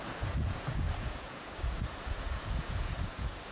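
Wind buffeting a camcorder microphone in uneven low gusts, over a steady hiss of sea surf.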